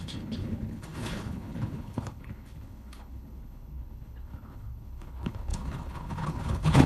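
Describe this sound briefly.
A knife slitting the packing tape on a cardboard box, with scraping and tearing of tape and irregular knocks and rustles as the cardboard flaps are handled and pulled open.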